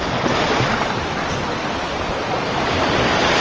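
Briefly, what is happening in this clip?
Sea waves washing onto the shore.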